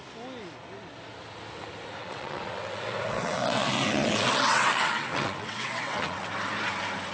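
Rally 4x4 racing past on a dirt track at full throttle: the engine grows louder as it approaches, passes closest about four and a half seconds in with a drop in pitch, then carries on at a steady lower level.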